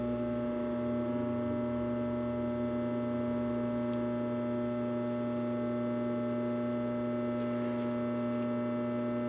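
Steady electrical mains hum, a constant low buzz with several steady tones. A few faint ticks of the cord being handled come near the end.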